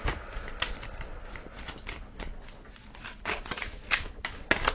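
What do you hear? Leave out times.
Tarot deck being shuffled by hand: a run of quick card-on-card clicks and soft sliding rasps.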